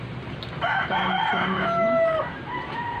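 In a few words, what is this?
rooster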